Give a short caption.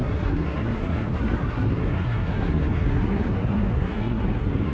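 Car driving, with a steady low rumble of road and tyre noise.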